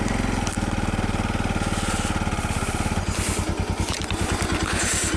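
Motorcycle engine running as the bike rides over a rough dirt track, with a few knocks from the bumpy ground. A little over halfway through it drops to a slower, steady idle as the bike stops at a muddy water crossing.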